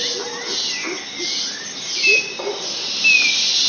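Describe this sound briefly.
Tropical jungle ambience.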